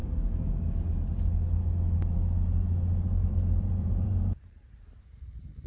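Steady low rumble of a Toyota Land Cruiser 80-series turbo-diesel (HDJ) engine and road noise, heard from inside the cabin while driving. It cuts off suddenly about four and a half seconds in.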